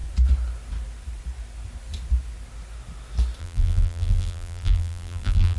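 Computer keyboard typing and clicking, a few irregular soft taps and clicks, each with a dull low thud.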